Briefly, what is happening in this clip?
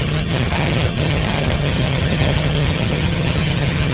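Union Pacific freight train led by two EMD SD70M diesel locomotives.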